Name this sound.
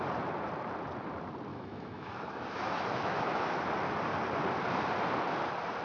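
ocean waves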